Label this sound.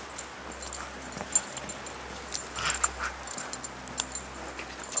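dog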